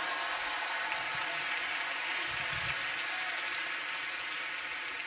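Applause from a large audience: dense, even clapping that holds steady throughout.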